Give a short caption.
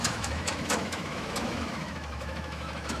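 Peterbilt 320 front-loader garbage truck, its compressed-natural-gas engine revving as the Amrep arms raise a steel dumpster with a rising hydraulic whine.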